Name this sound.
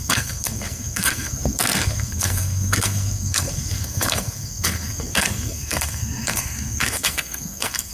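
knocking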